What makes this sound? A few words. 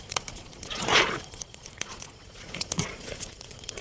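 tent fabric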